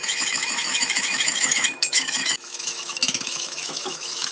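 Metal spoon stirring fast in a steel pot, scraping and rattling against the metal. The noise is loud and continuous, with a short break about two and a half seconds in.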